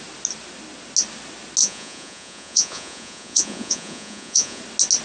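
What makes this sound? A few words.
computer mouse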